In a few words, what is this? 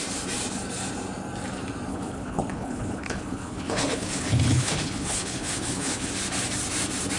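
cloth rubbing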